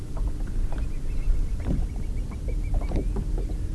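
Wind rumbling on the microphone as a kayak drifts on choppy open water, with a few small knocks and water slaps against the hull.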